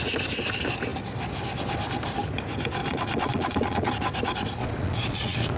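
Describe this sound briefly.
Steel wire brush scrubbing the rust off a vintage Mann Edge Tool & Co. axe head, in quick rasping back-and-forth strokes of bristles on steel.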